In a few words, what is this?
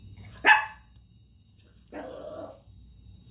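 dog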